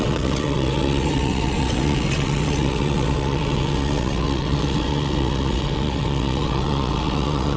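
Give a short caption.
High-pressure drain jetter's engine and pump running steadily under load while jetting a sewer line: a constant drone with a steady low hum.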